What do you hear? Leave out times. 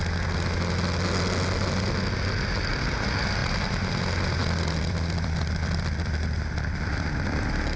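Stock car's engine running hard at racing speed, heard from a camera mounted on its hood.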